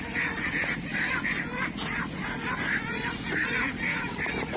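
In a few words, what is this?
waterfowl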